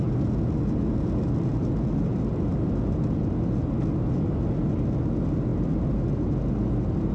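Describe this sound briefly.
Steady cabin noise of a Boeing 737-700 in flight: the deep, even rush of its CFM56-7B engines and the airflow around the fuselage, heard from inside the cabin over the wing.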